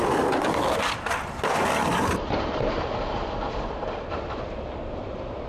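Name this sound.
skateboard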